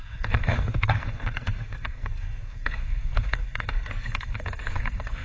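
Santa Cruz Tallboy LTC mountain bike rattling and clattering over rough dirt singletrack on a fast descent: an irregular run of sharp clicks and knocks from the bike over rocks and roots, over a steady low rumble of wind and tyre noise on the camera microphone.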